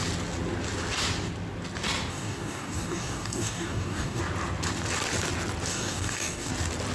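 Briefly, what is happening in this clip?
A yellow padded mailer being cut and torn open with a folding knife: crinkling and tearing of the envelope.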